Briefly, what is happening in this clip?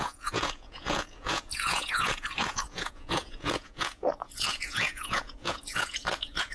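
Close-up biting and chewing of frozen ice: rapid, sharp crunches one after another.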